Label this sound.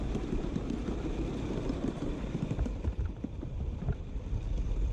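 steam locomotive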